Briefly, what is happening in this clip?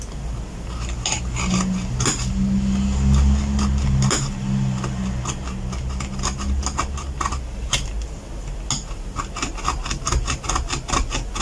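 Metal scraper tool scratching hardened LCD adhesive off a phone's metal midframe in quick repeated strokes, with a few sharper clicks. This is the old screen glue being cleaned off so the new LCD can seat.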